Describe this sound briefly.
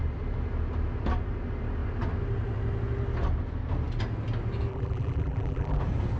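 Tow truck's engine idling steadily while the wheel-lift gear is handled.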